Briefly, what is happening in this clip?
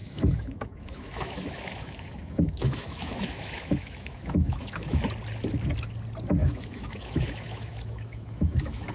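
Rowing a small fibreglass rowboat.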